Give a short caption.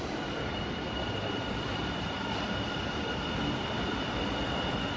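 Metro light rail train running through a shallow underground station.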